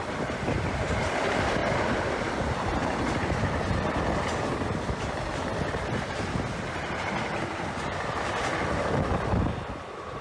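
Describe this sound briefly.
Freight train of double-deck car-carrier wagons passing close through the station.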